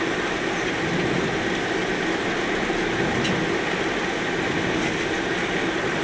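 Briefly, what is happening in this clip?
Sliced potatoes and flat beans frying in a karai over high heat in a little oil, with no water added, giving a steady sizzle.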